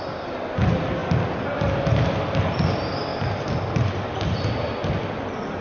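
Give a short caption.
Basketballs bouncing on a hard court, several at once in an irregular patter, with short high squeaks and a murmur of voices in the hall.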